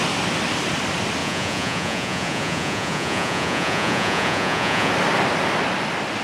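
Steady rushing noise of riding a quad along a dirt track: wind over the bike-mounted camera's microphone with tyre noise, no distinct engine note.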